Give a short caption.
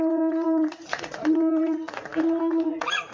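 Conch shell horn blown in steady held blasts on one note.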